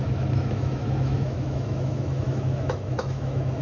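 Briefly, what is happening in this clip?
Steady loud roar of commercial gas wok burners and kitchen extraction.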